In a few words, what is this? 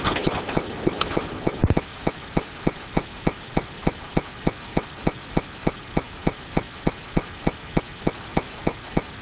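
ticking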